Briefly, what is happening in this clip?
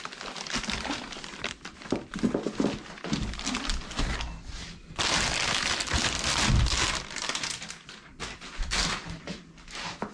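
Product packaging being handled and opened: cardboard and wrapping rustling and crinkling in irregular bursts, with occasional thunks as the box and its contents are knocked or set down.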